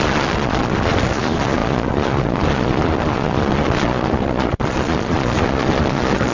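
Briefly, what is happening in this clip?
Cyclone-force wind buffeting the microphone over storm-surge waves breaking and washing across a flooded foreshore.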